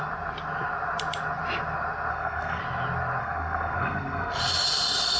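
A few faint clicks on a laptop over low, steady room noise, with a short hiss near the end.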